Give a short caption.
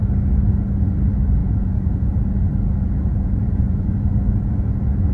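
Container ship underway at sea: a steady low rumble of engine and machinery with a constant droning hum that does not change.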